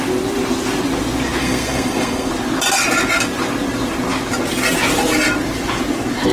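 Steel spoon clinking and scraping against steel bowls and plates as nettle curry is served, with a cluster of clinks about two and a half seconds in and lighter ones near the end.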